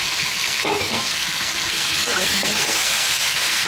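Food frying in hot oil in a pan, a steady sizzle, while it is stirred: a few scraping strokes against the pan, the loudest about half a second in.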